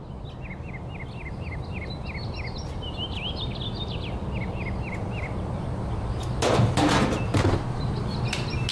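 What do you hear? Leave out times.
Small birds chirp in quick repeated runs over a steady low hum.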